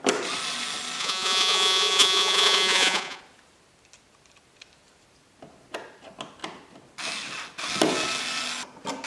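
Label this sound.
cordless drill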